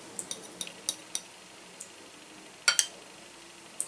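Light glass clinks from a brown glass beer bottle and a stemmed beer chalice being handled as the pour finishes. There are several small ticks over the first two seconds, then a louder double clink about three seconds in.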